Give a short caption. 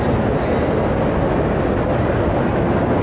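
A steady murmur of a large indoor crowd, with a few short dog yips and whines scattered through it.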